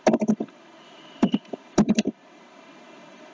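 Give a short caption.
Computer keyboard keys and mouse buttons clacking in short clusters of sharp clicks, with pauses between.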